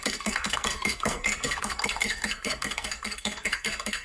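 Metal fork whisking two eggs in a ceramic bowl, the tines clicking rapidly and evenly against the bowl about eight times a second.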